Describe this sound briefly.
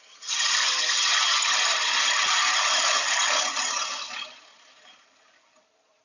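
Bowl gouge taking a light finishing cut on wood spinning on a lathe, bevel rubbing.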